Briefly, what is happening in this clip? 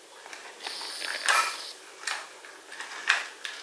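Plastic clicking and knocking as a Playmobil figure is pushed into the cockpit of a Playmobil toy jet and the hinged cockpit window is handled.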